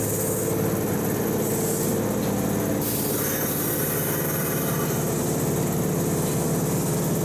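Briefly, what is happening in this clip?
Kintetsu electric express train running past into the station.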